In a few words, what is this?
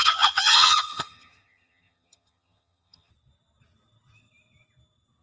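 junglefowl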